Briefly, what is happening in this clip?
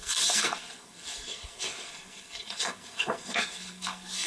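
Paper envelope being opened and the letter inside pulled out and unfolded.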